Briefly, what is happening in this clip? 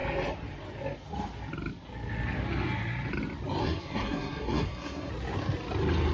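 Boar and sows in a crowded pen squealing and grunting.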